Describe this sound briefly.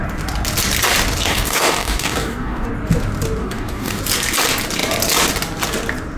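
Chrome trading cards and their foil packs being handled: short, sharp crinkling and rustling in three clusters as the cards are flipped through and stacked.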